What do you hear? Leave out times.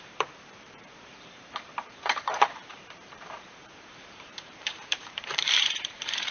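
Hand tools being handled while parts are tightened: scattered sharp clicks and knocks.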